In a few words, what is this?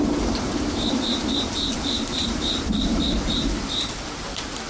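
thunderstorm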